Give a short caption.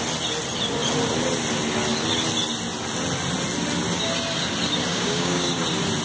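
An engine running steadily, its pitch wavering up and down a little.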